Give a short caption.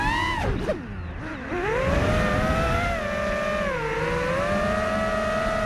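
FPV freestyle quadcopter's brushless motors whining, their pitch rising and falling with the throttle.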